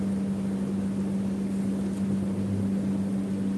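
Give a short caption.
Steady hum holding one constant low tone.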